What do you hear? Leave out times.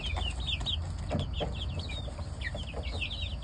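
A flock of young chickens peeping continuously while they feed, many short, high, falling peeps overlapping, over a steady low hum.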